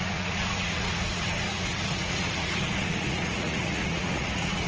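Kadda Aisha hydromassage bathtub's massage pump running, a steady electric hum under the even rush and churn of the water jets stirring the filled tub.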